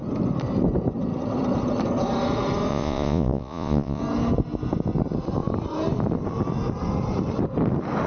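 Wind rushing over the microphone as a Talaria Sting MX4 electric dirt bike rides down the street, with the motor's whine rising and falling in pitch through the middle.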